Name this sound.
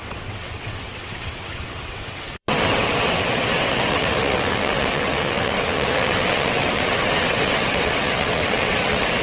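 storm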